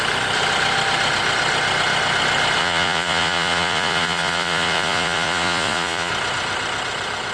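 74-horsepower RK 74 tractor's diesel engine running steadily at low speed, fading away over the last few seconds.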